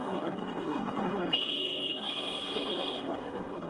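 A vehicle horn honks twice about one and a half seconds in, a short blast then a longer one, over the steady rush of a motorcycle riding through traffic.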